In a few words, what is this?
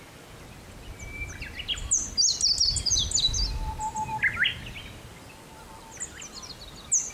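songbird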